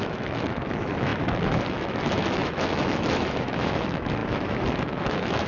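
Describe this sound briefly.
Wind buffeting an outdoor microphone: a steady, loud, rough rush of noise, strongest in the low rumble.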